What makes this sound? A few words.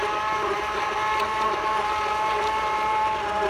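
immersion blender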